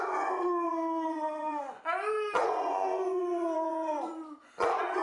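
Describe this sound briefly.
Basset hound howling.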